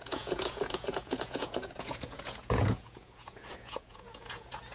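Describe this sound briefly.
Plastic trigger spray bottle squirting slime activator in short hisses, mixed with sticky clicks and squelches of glue slime being worked by hand.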